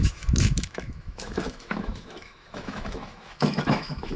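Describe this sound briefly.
Sheets of paper and card being handled and laid flat on a work surface: an irregular run of light knocks, taps and paper rustles.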